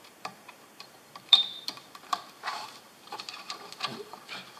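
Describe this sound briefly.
Small plastic clicks and taps with light rustling as wire connectors are handled and pushed onto the pin headers of a 3D-printer controller board.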